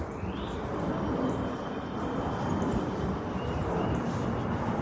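Steady outdoor background noise, a low rumble with hiss, and a few faint high chirps.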